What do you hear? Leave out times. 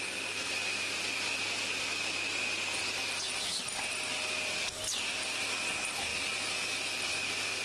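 Vacuum cleaner running steadily with a high whine, with occasional sharp knocks as a Dogue de Bordeaux bites and pushes at its metal tube.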